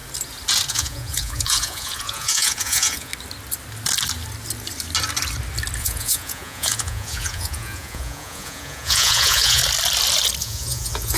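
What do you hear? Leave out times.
Water sloshing and trickling as pieces of fish are washed by hand in an aluminium pan.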